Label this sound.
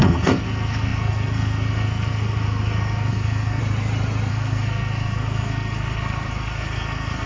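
pickup truck engine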